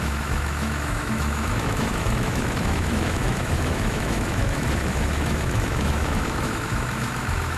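Hürlimann farm tractor's diesel engine idling steadily, heard close up from beside the engine bay.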